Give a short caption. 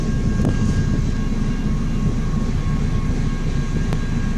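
Steady low rumble of road and engine noise heard inside a car's cabin.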